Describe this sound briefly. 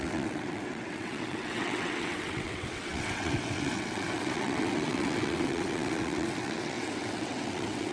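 Small sea waves breaking and washing up a sandy shore: a steady surf wash that swells and ebbs slowly.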